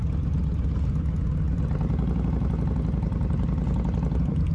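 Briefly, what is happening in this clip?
Cruiser motorcycle engine idling steadily close by, with other motorcycles idling around it.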